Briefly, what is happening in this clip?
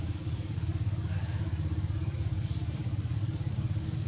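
An engine idling with a steady low drone that does not change.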